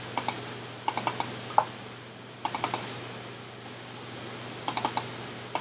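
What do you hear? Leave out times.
Computer mouse clicking in quick bunches of two to four clicks, about eight bunches spread through, with a faint steady hum underneath.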